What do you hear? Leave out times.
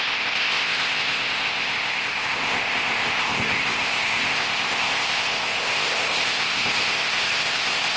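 HO scale model trains rolling on the layout's track.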